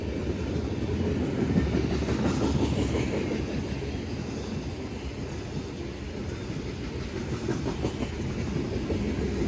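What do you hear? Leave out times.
Coal train's gondola cars rolling past.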